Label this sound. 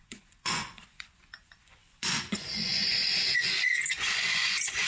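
drill press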